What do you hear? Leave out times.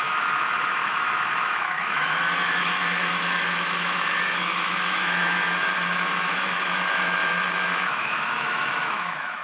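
Blender running continuously, puréeing roasted vegetables into a smooth sauce.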